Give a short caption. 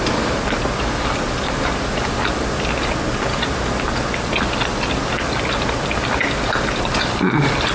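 Two people quietly chewing soft, sticky mochi rice cakes with peanut butter filling: faint wet mouth clicks and smacks scattered throughout.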